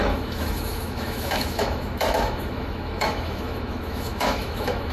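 Light, irregular clicks and taps of a metal sheet pan being handled and greased on a gas stove's grates.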